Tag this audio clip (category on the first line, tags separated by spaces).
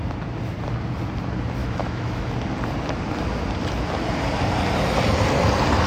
Sound effects > Vehicles
car road tire